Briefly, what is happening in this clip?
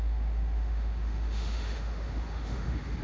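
V/Line loco-hauled passenger carriages rolling past on departure, their wheels rumbling and clicking over rail joints and points.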